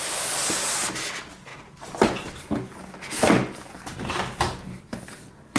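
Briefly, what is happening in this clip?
A cardboard sleeve sliding off a scale's cardboard box.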